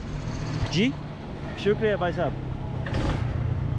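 Small motorcycle engine running with a steady low hum.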